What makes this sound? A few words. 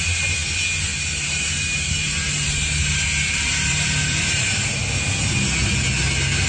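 insects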